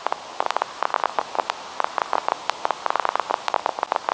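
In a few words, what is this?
clicks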